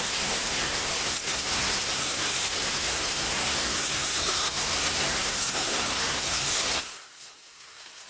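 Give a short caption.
A steady hiss.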